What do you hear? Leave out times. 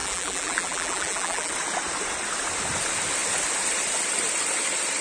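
Mountain river running over rocks and small cascades, a steady rush of water.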